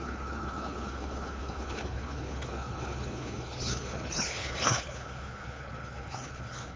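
A steady low engine drone at a constant pitch, with a short high squeal about four to four and a half seconds in.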